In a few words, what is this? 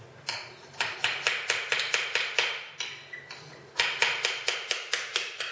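hammer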